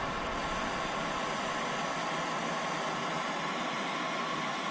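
Handheld mini gas torch burning with a steady hiss as its flame heats the exhaust flange bolts at the catalytic converter, so that they come loose without snapping.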